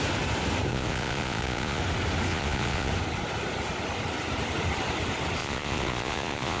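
Waterfall water rushing and crashing over rocks, a steady roar of noise, with wind rumbling on the microphone.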